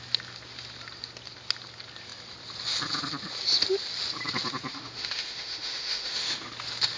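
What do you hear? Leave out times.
Sheep bleating softly.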